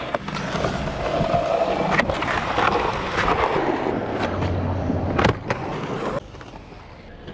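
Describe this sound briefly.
Skateboard wheels rolling over concrete, a continuous rough rumble, broken by several sharp clacks of the board popping and landing.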